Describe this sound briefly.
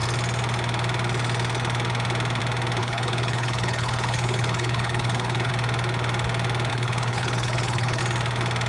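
An 8mm film projector running: a steady, unchanging motor hum with constant hiss and no other events.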